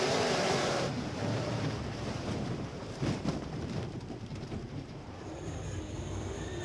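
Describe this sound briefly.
Super late model dirt race car's V8 engine and chassis noise heard from inside the cockpit, running continuously.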